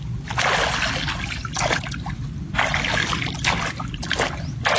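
Shallow muddy water splashing and trickling in three bursts of about a second each as bare feet wade through it.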